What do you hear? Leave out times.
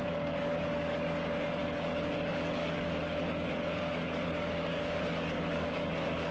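Fuel tanker truck's engine running steadily as it drives through flood water, over a constant rushing noise.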